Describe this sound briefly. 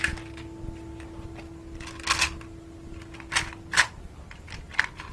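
Spoon and crockery clinking and tapping on a plate at a small table, a run of light irregular clicks.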